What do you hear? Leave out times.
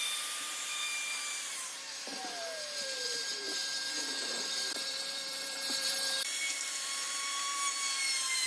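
A high-speed electric power tool motor whines steadily while working wood.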